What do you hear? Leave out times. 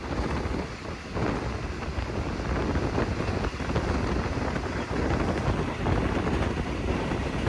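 Wind rushing over the microphone inside a moving passenger train, with the train's running rumble underneath.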